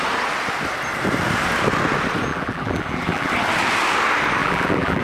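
Cars passing close by on the highway, tyre and road noise swelling as one goes by at the start and another a little past halfway. From about a second in, a louder low rumbling buffets the microphone.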